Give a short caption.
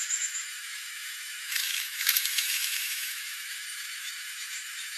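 Dark-eyed juncos feeding on birdseed over a steady hiss, with scattered faint clicks and a short high twitter.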